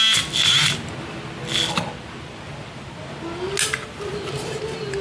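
Small battery-powered handheld whisk (a milk-frother-style egg beater) whining at speed for under a second, then cutting off, with a second short burst after it. Its coil whisk is in thick henna paste, which it cannot mix. After that there are only a faint hum and a few light clicks.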